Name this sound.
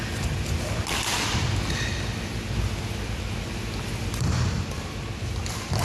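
badminton play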